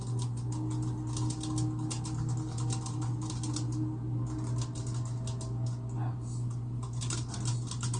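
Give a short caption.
Typing on a computer keyboard: rapid keystroke clicks in quick runs with short pauses, over a steady low hum.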